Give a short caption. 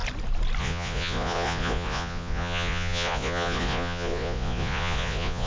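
Choppy lake water lapping and slapping against the plastic hull of a kayak, with many small splashes.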